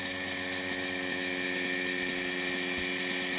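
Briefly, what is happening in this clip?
Electric vacuum pump running steadily, drawing the air out of a bell jar; its steady note grows gradually louder.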